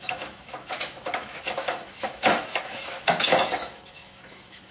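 Fluorescent tube being twisted out of its sockets and lifted from a sheet-metal shop-light fixture: irregular clicks, rattles and scraping of the tube and its pins against the metal. The loudest come about two and a half and three and a half seconds in, and they are fainter after that.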